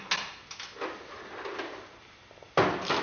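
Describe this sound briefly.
Hand tools knocking and clinking on the metal of a car's front suspension during a coilover install. The taps and clanks come at uneven intervals.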